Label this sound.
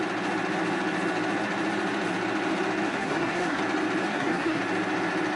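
lathe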